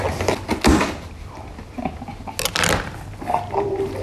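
Large cardboard shipping box being handled and opened: a sharp thump about a second in, then a short, loud burst of cardboard rustling and tearing just before the three-second mark.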